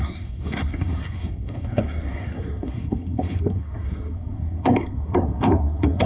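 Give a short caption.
Phillips screwdriver working the small screws on a car's fuel pump cover, loosening them.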